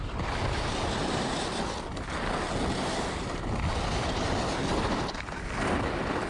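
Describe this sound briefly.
Skis scraping and carving over packed snow at speed, with wind buffeting the microphone in a heavy low rumble.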